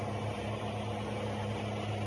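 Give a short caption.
A heavy truck's diesel engine idling, a steady low drone.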